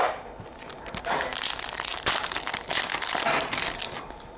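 Foil wrapper of a 2017-18 Optic basketball card pack being torn open and crinkled: a run of crackling rustles with a couple of sharp snaps about two and three seconds in.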